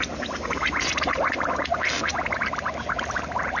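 A child blowing bubbles with her mouth at the surface of swimming-pool water: rapid, irregular bubbling and popping as she breathes out into the water.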